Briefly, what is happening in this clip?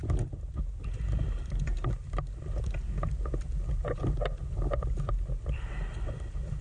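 Underwater noise on a scuba dive.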